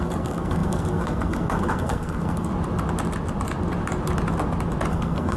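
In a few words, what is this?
keyboard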